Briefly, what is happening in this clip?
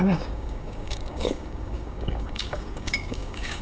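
A person chewing and biting into crispy fried food, with irregular sharp crunches and clicks throughout.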